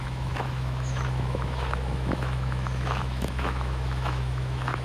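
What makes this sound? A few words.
footsteps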